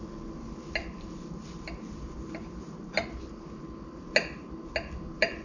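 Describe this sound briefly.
Metal knife and fork clicking and scraping against a ceramic plate while cutting a pancake.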